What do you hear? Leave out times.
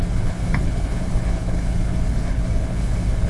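Steady low background hum, with a few faint short clicks scattered through it.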